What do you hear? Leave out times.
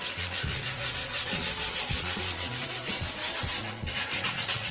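Nail filing sticks sanding a carved white hill, a steady run of quick back-and-forth rubbing strokes with two brief breaks.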